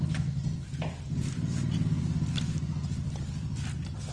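Hands kneading oiled urad dal dough in a large steel bowl, with a few faint knocks, over a steady low hum like a machine running.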